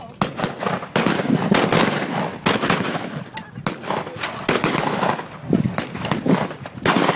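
Rapid, irregular shotgun fire from several shooters at once, a dozen or more shots in quick succession, some overlapping, some much louder than the others.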